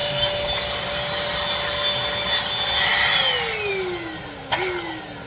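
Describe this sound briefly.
Bissell 3-in-1 Turbo corded stick vacuum running with a steady motor whine.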